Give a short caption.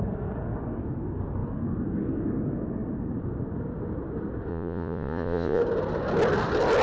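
F-15J Eagle fighter jet engines.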